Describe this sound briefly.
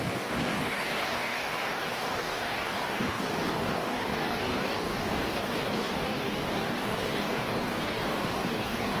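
Floodwater pouring over a concrete dam spillway: a steady rush of falling and churning water.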